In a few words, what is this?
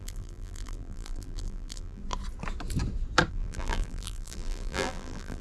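hand tools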